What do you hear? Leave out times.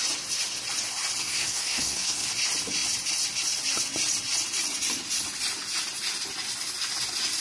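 Sliced onions, fried brown, sizzling in hot oil in a pan: a steady high hiss, with faint scrapes of a wooden spatula stirring and lifting them.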